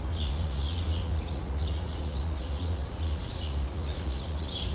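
A bird repeating short high chirps about twice a second, over a steady low rumble of outdoor background noise.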